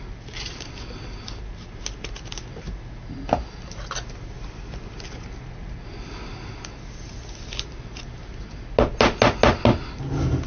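Scissors snipping open a trading card pack: about five quick, sharp snips eight and a half seconds in, after a stretch of faint handling ticks.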